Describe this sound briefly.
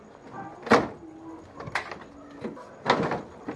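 Plastic front bumper cover of a Mitsubishi Mirage being pried and pulled off by hand.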